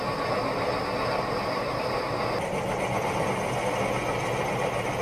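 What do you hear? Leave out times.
Drill press running, a large twist drill cutting a 1/2-inch hole through a metal die block: a steady motor hum under the noise of the cut.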